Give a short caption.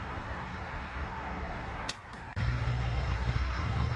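Arrows from a compound bow striking a foam block target.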